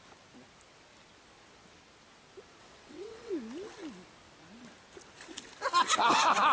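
Steady rain falling on the river and bank, with a faint wavering hum from a person about halfway through. Near the end a loud, warbling, voice-like cry breaks in over the rain and is the loudest sound.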